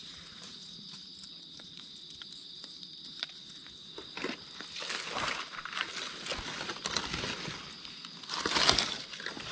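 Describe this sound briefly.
Irregular rustling and crunching of dry leaf litter as someone walks and forages on the forest floor.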